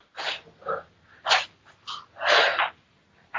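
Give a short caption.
Heavy breathing from exertion.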